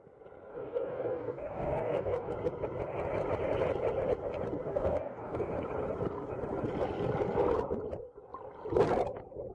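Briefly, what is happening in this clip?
Muffled underwater sound.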